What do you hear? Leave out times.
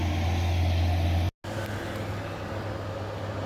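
Road traffic on a highway: a steady low engine drone with tyre and road noise.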